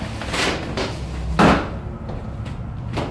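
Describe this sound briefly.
Handling knocks and clunks from a Trimble robotic total station being carried and set down on a folding table.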